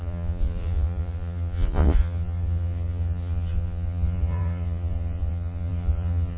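A van's engine running at low speed in slow traffic, heard from inside the cabin as a steady low rumble. A single knock comes about one and a half seconds in.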